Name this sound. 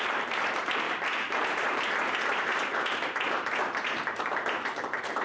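applause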